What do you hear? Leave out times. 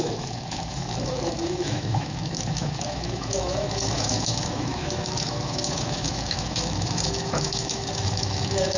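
Bolinho de chuva batter frying in hot oil: a steady, dense crackling sizzle of bubbling oil around the dough balls.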